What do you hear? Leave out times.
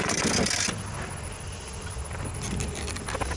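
A log is winched up steel loading ramps onto a portable sawmill bed with a hand-cranked winch.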